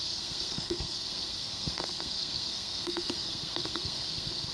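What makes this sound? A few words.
insects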